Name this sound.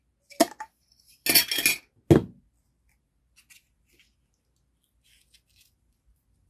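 glass jar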